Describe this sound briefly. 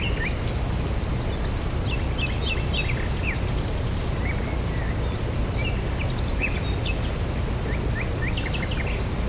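Wild songbirds calling, with short chirps and quick trills from several birds throughout, over a steady low background rumble.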